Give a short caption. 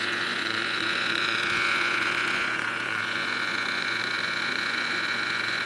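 Thunder Tiger .12 two-stroke nitro glow engine of a G-scale live diesel-electric locomotive running steadily at a high pitch on its first firing and test run.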